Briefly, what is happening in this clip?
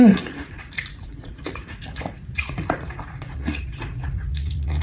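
Close-up eating of crispy fried chicken wings: biting, crunching and chewing with many small crackles and mouth clicks.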